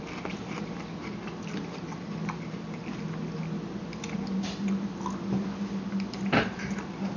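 Close-miked chewing and biting of a seafood salad, with wet, crunchy mouth sounds and small clicks, and two sharper clicks near the end. A steady low hum runs underneath.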